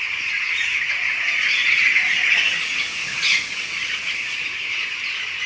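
A large flock of broiler chicks peeping together, a dense, steady chorus of high cheeps with a few louder single calls about halfway through.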